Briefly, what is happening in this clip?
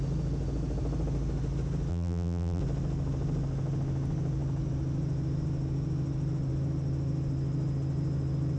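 Helicopter in flight: a steady, loud low drone of engine and rotor, with a faint high whine that drifts gently in pitch.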